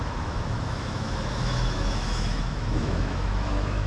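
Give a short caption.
City street traffic: cars and other vehicles passing, with a steady low engine and tyre rumble.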